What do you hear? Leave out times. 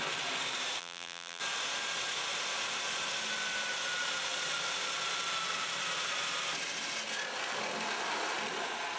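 3/8-inch electric hand drill running a 3/16-inch bit through the chassis tubes. The motor whine sags slowly in pitch as the bit bears down and climbs back as it frees up.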